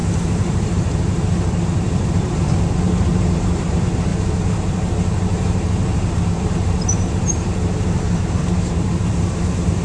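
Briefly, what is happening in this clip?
Steady low engine hum, as of a vehicle idling.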